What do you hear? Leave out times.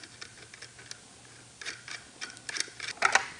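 Steel threaded rods being fitted through holes in a plywood disc and nuts turned onto them by hand: scattered light clicks and metal clinks.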